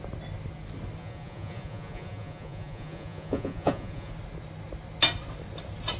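A few light metallic clinks and taps as an aluminium cooking pan is handled by its handle on the stovetop, the sharpest one about five seconds in, over a faint steady low hum.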